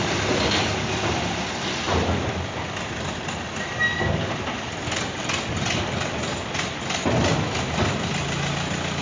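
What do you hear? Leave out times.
Diesel engine of a truck-mounted mobile crane running under load as it lifts a rail wheelset.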